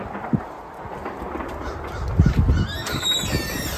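A bird calling outdoors: a few high-pitched cries in the last second, over steady outdoor background noise and a few low thuds.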